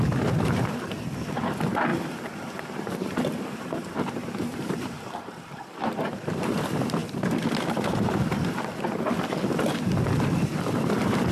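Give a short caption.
Santa Cruz Bronson mountain bike descending a dirt forest singletrack: the knobby tyres roll and crunch over dirt and roots, and the bike rattles and knocks over bumps.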